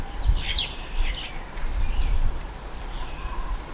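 Starlings calling: a few short, high chirps and squeaks scattered through, over a low background rumble that is strongest at the start.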